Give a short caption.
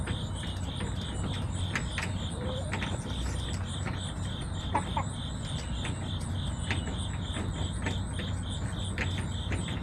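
Crickets chirping in a steady, fast-pulsing trill, over a steady low hum.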